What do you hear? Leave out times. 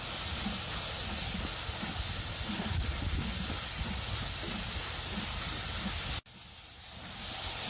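Sliced onions frying in hot oil in a large cast-iron pot, a steady sizzle, while a wooden paddle stirs them.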